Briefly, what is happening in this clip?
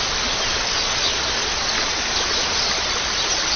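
Creek water running steadily, with small birds chirping over it throughout.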